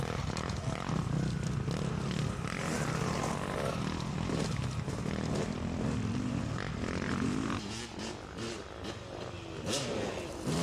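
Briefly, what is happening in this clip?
Enduro dirt bike engines revving and labouring as the bikes climb a rocky trail one after another, with loose stones clattering under the tyres.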